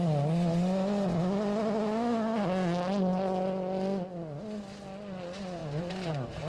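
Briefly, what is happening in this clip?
Rally car engines revving hard through a corner, one car after another.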